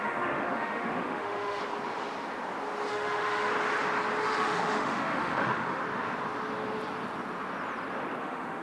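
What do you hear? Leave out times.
Airbus A321-231 with IAE V2500 turbofan engines taking off.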